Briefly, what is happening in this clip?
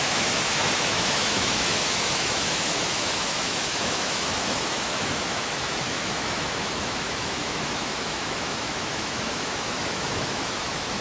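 Steady rush of water from a tall mountain waterfall heard close up.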